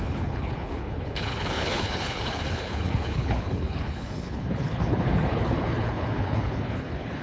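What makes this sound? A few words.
roller coaster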